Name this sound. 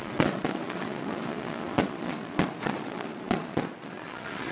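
fireworks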